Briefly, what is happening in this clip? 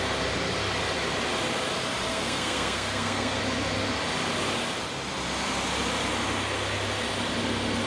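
Dyson Ball Animal Multifloor bagless upright vacuum cleaner running with its brush bar on, over plush pile carpet on the deep pile setting.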